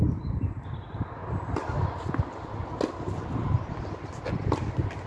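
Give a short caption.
Tennis ball being struck by racket strings and bouncing on a hard court: a few sharp pops.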